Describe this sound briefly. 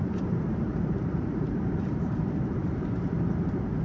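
Steady low rumble of a moving vehicle, even and unbroken throughout.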